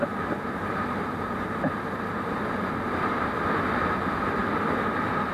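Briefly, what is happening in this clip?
Motorcycle running at road speed, its engine under wind noise on the microphone.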